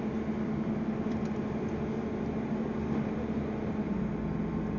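Road vehicle's engine running and tyre noise heard from inside the cabin while driving, a steady hum whose note shifts lower about four seconds in.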